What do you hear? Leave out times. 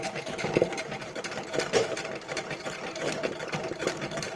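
Sewing machine running steadily, its needle stitching fast with a rapid, even ticking as it fills an embroidery design in hooped cloth.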